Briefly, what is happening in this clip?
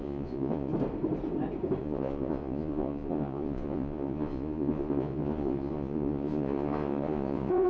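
Class 142 Pacer diesel railbus running along the line.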